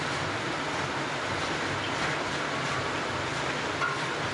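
Steady, loud rushing noise of large-scale cooking: frying in big pans over gas burners, with no pauses or single strikes.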